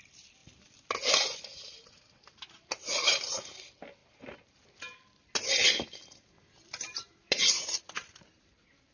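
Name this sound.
spatula and pan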